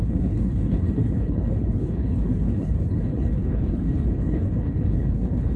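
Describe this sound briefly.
Airbus A320neo jet engines and airflow heard from inside the passenger cabin during the climb after takeoff: a steady, loud, deep rumble with a faint high whine on top.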